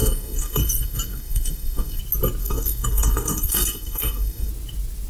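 Screwdriver clinking and scraping against a stainless steel beer tower column as it works a worm gear hose clamp inside: irregular metal clicks and taps, the loudest about three and a half seconds in.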